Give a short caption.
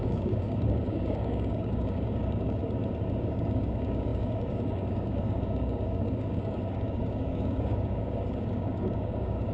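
Steady running rumble heard inside a diesel limited-express railcar moving along the line.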